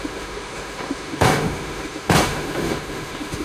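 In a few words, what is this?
knock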